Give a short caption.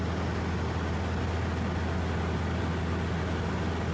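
Cabin noise of a small propeller aircraft in cruise: a loud, steady low engine and propeller drone over rushing air, holding one pitch without change.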